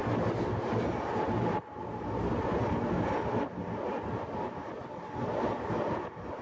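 Rigi rack-railway train running, a loud rattling rumble of wheels and running gear with a steady whine on top. The level drops sharply for a moment about one and a half seconds in, then builds again.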